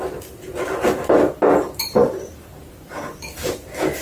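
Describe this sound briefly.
Wire whisk beating milk with cornflour and custard powder in a ceramic bowl, its wires clicking rapidly against the bowl. A few separate knocks come first.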